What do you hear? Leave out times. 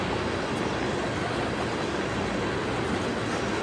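Freight train of tank cars rolling past at close range.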